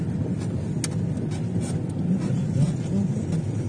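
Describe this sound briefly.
Car driving along snow-packed streets, heard from inside the cabin: a steady low rumble of engine and tyres.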